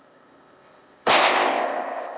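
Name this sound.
pistol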